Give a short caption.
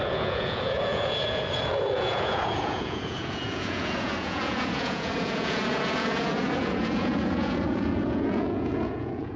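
Lockheed Martin F-35A Lightning II's F135 afterburning turbofan, a high whine over a loud roar during a slow, gear-down pass.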